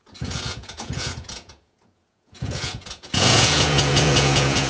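Vintage motorcycle being kick-started: two short bursts of the engine turning over, then it catches about three seconds in and keeps running steadily at idle.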